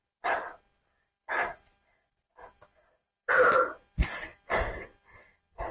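A woman breathing hard between exercise sets, with heavy breathy exhales and sighs about once a second, the loudest a little past the middle. A short knock sounds just after it.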